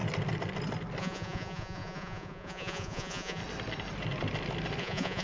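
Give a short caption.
Sewing machine running, stitching a neck facing onto cotton fabric.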